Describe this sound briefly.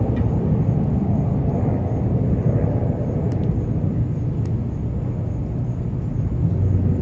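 Steady low outdoor rumble, with a few faint sharp ticks scattered through it.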